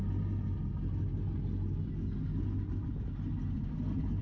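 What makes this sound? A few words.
car engine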